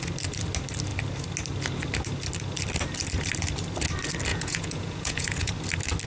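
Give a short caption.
Lock pick raking the pin tumblers of a cheap Kinzo 30 mm padlock held under tension.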